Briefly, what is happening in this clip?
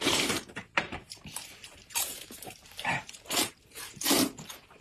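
Close-up eating sounds: noodles slurped and chewed off chopsticks, coming in irregular loud slurps and smacks with short gaps between.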